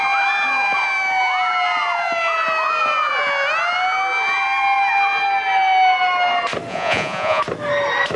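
A siren wailing, slowly rising and falling, with short cries and screams of people over it; from about seven seconds in, a rapid series of sharp bangs breaks in.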